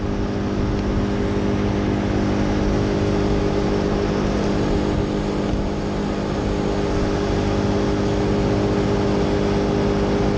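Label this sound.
spider lift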